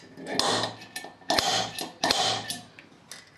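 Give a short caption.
Metal scraping and clicking on a 35 mm square iron bar as it is marked out with a pointed scriber and a steel tape measure. A few light clicks come first.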